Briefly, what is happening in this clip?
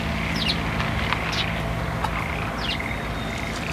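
Frogs in the flooded rice paddies calling over and over, short repeated croaks, with a few brief bird chirps. Beneath them runs a steady low hum.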